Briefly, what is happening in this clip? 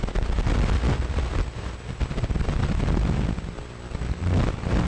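Onboard sound of a radio-controlled model car driving across a hard hall floor.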